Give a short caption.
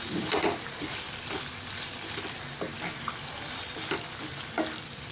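Wooden spatula stirring and scraping thick tomato-onion masala around a sizzling non-stick pan, with irregular knocks of the spatula against the pan.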